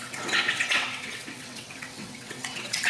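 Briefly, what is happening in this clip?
A Central Asian shepherd dog lapping water from an electric pet water fountain.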